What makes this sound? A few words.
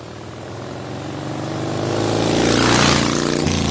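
engine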